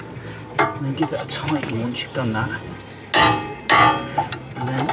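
Several sharp metallic clanks, each ringing briefly, from a steel spanner being worked against a seized, rusted 19 mm rear strut bolt. The loudest come just after the start and twice about three and a half seconds in.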